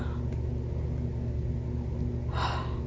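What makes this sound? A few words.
breathing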